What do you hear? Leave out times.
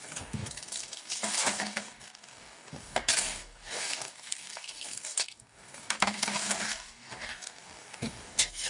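Irregular scrapes and clatters as gravel is shovelled into a bucket of water.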